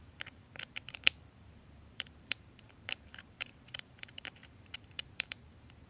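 Precision screwdriver turning tiny screws out of an iPhone 6's internal metal bracket: a run of light, irregular metal clicks and ticks, the sharpest about one and a half seconds in and near the end.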